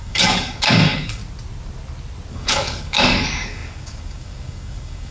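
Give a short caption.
Hydraulic shop press being hand-pumped.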